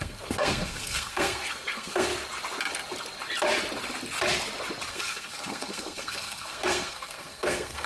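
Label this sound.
water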